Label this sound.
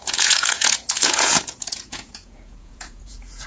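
foil wrapper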